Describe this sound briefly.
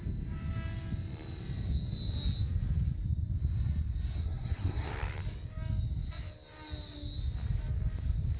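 Miniature Aircraft Furion 6 radio-controlled helicopter flying high overhead: a steady high-pitched whine that wavers slightly, with lower tones gliding up and down as it manoeuvres, over a strong low rumble.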